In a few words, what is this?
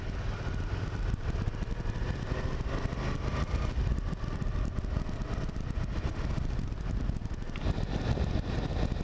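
motorcycle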